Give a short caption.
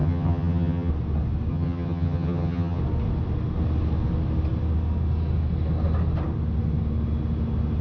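Caterpillar 320C excavator's six-cylinder diesel engine running steadily under load as it digs rubble and swings to load a dump truck, with scattered knocks and clatters of debris hitting the bucket and truck bed.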